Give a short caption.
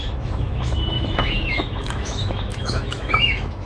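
Close eating sounds: fingers working rice on a plate and wet mouth clicks of chewing.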